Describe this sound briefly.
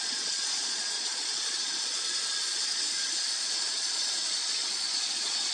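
A roosting colony of flying foxes squealing and chattering together, a dense, steady, high-pitched din of many overlapping calls.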